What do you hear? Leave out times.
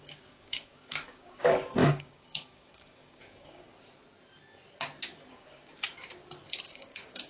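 A sheet of paper being handled and pressed against a wooden table.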